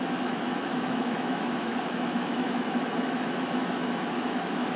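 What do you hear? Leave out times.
Steady whooshing noise of a running appliance, with a low hum underneath and no change in level.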